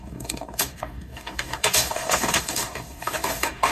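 Gift wrapping paper and a tape roll being handled: a run of irregular crinkles and clicks, a few sharper ones about two seconds in and near the end.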